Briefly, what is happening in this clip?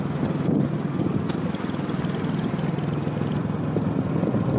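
Motorbike running steadily while riding along a rough dirt road, engine and road noise together.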